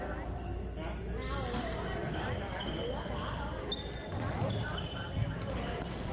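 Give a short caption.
Badminton rackets striking shuttlecocks in scattered sharp hits, sneakers squeaking briefly on a hardwood gym floor, and players' voices, all echoing in a large hall.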